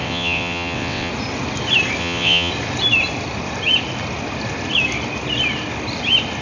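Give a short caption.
Nature soundscape of steady rushing water with many short, high chirps from small animals, often in pairs, and a faint steady high tone underneath.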